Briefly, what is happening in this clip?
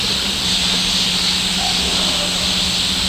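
Steady high-pitched outdoor hiss with a faint low hum for much of the time and a few faint bird chirps.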